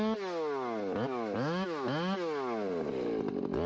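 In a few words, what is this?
chainsaw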